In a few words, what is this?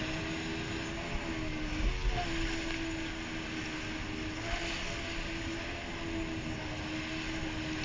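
jet ski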